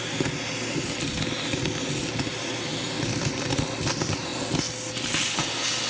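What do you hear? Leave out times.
Vacuum cleaner running with a steady motor hum while its hose and crevice tool suck up a pile of dust, lint and small hard debris, which crackles and rattles as it goes up the hose.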